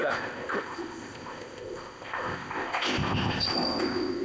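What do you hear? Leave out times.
Table tennis ball clicking rapidly back and forth off the rackets and the table during rallies, with pauses between points. Background chatter of voices carries on underneath.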